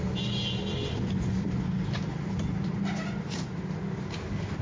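Cardboard box flaps and foam packing being handled, with a brief scrape about half a second in and a few light knocks, over a steady low background rumble.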